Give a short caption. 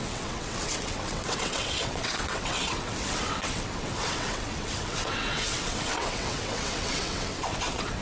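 Small scissors snipping at the stitching where the hood joins a quilted nylon down jacket, in irregular short clicks, with the slick shell fabric rustling and crinkling as it is handled.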